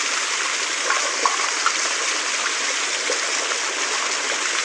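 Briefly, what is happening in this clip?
Steady splashing rush of running water in a pool.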